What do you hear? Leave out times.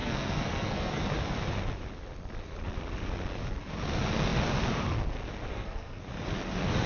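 Airflow rushing over the microphone of a keychain camera riding on an E-flite Apprentice RC airplane in flight, with the low drone of the plane's electric motor and propeller underneath.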